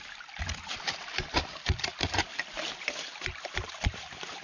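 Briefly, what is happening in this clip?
A heavy stone set down on stone with two dull thumps.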